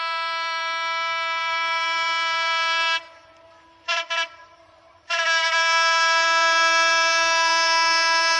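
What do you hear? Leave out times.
Horn of EMD diesel locomotive 6632 blowing a long sequence as the train approaches.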